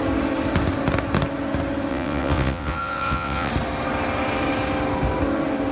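Fireworks display: an irregular run of sharp bangs and crackling pops over a continuous rumble and a steady low hum.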